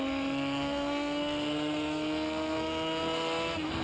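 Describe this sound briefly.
1970 Chevron B17's 1000cc four-cylinder Formula 3 "screamer" engine at high revs, heard onboard.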